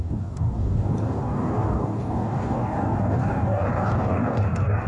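Steady low rumble, with a few light clicks as a hook is worked out of a bass's mouth with pliers.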